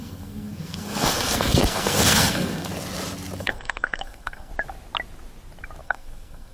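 Lake water splashing and sloshing as hands and a camera go into the water over the side of an inflatable boat to release a pike, with one sharp splash about one and a half seconds in. About three and a half seconds in, the sound turns muffled as the camera goes underwater, leaving scattered small clicks and taps.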